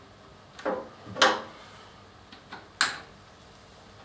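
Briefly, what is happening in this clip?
Plastic cable ties being pulled tight around a cable, each a short ratcheting zip.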